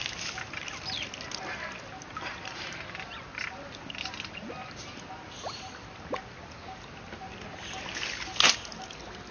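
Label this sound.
bird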